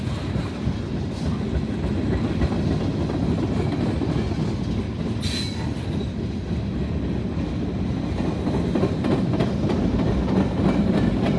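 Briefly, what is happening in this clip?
Freight cars rolling past on the rails: steady wheel and rail noise.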